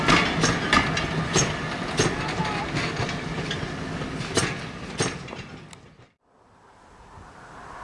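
Passenger coaches rolling past, their wheels clicking over rail joints at about two clicks a second over a steady rumble. The sound fades as the last coach moves away and cuts out about five and a half seconds in, leaving a faint steady hiss.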